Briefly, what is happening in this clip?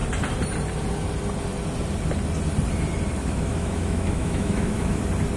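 Mobile crane's diesel engine running steadily with a low, even rumble as it lowers a steel tank shell plate on its hook.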